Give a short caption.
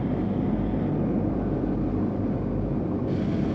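Pneumatic machinery running with a steady rumble.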